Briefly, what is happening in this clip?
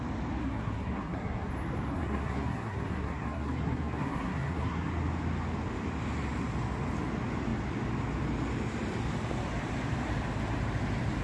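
Road traffic on a wet street: car, van and lorry engines running, with tyres hissing through surface water.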